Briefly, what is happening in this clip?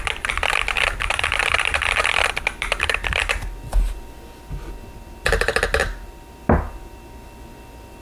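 Fast typing on a custom 65% mechanical keyboard with lubed Neapolitan tactile switches, a brass plate and PBT keycaps.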